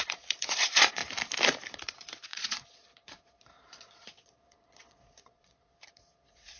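A trading-card packet wrapper being torn open and crinkled for nearly three seconds, then a few faint taps and slides as the cards are taken out and handled.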